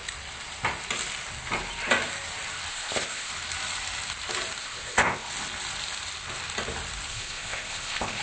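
Onions and green leaves sizzling in hot oil in a non-stick wok while a steel ladle stirs them, with several scrapes and knocks of the ladle against the pan.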